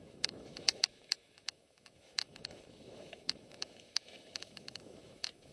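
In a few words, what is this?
skis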